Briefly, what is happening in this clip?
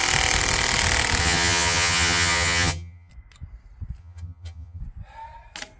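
Cordless impact driver running a screw through a steel pole base plate into a timber frame.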